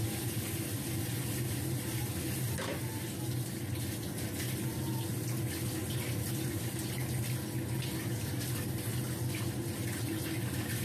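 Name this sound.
water tap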